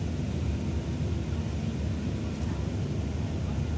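Steady low rumble of engine and road noise heard inside a moving bus.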